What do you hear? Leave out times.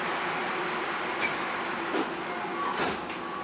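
Cabin sound of a stationary Osaka Monorail 3000 series car: a steady hum and rush of its ventilation and onboard equipment.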